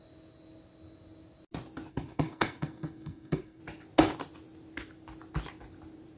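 A palm pressing and patting a strip of soft ensaimada dough flat on a paper-lined table. It gives a string of soft taps and paper rustles, about two or three a second, starting about two seconds in, the loudest a little past four seconds.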